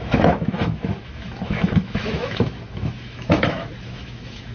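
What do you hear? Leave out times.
Scattered short knocks, clicks and rustles of things being handled at a table, about a dozen spread irregularly, with no steady sound beneath them.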